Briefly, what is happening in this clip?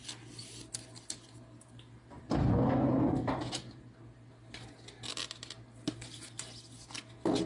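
A trading card being handled in plastic: a soft-plastic penny sleeve crinkles faintly as the relic card is worked out of it and into a rigid clear holder.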